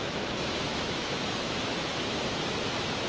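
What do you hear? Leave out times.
Waterfall water rushing in a steady noise. It fades in after a brief cut.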